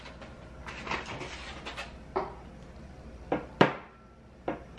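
Egg being tapped against the rim of a plastic mixing bowl: about five short, sharp knocks, the later ones coming in quick pairs.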